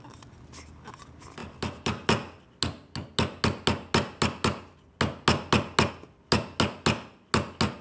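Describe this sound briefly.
A small hammer tapping the folded rim of a cut-open drink can against a rounded wooden block, flattening the fold into a double-folded edge.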